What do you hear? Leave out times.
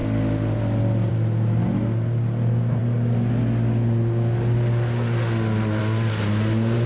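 Engines running hard and revving in a mud bog.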